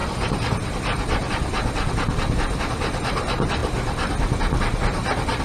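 Paintbrush scrubbing acrylic paint onto a canvas on an easel in short repeated strokes: a quiet, rhythmic scratching with an occasional sharper tick.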